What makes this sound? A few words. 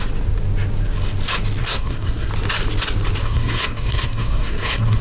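vegetable peeler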